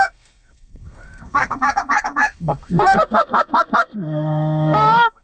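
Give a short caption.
Canada goose calls blown by hand: two quick, loud runs of clucks and honks.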